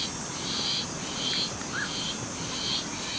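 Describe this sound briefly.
Firewood burning in a small folding tent stove, with a few scattered sharp crackles and pops, over a steady high insect drone.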